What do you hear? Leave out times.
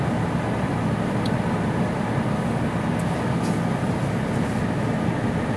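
Jeep Wrangler JK's engine running at low revs as it crawls up a steep rock slope, heard from a distance as a steady low drone. A few faint, short high ticks sound over it.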